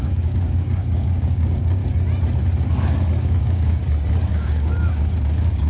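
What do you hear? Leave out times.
Fourth-generation Chevrolet Camaro's V8 idling loudly with a deep, steady rumble.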